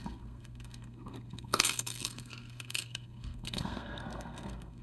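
A metal jewelry chain clinking and scraping as it is handled and scratched for a silver test, with a sharp clatter a little under two seconds in and a scratchy rub near the end.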